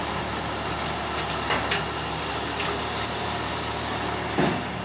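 Tractor engine running steadily with a PTO-driven Redlands round baler working behind it. Two sharp clicks come about one and a half seconds in, and a louder knock comes near the end.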